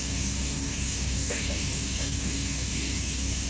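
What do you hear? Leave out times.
Steady hiss with a low hum, background noise of the room, with a few faint ticks.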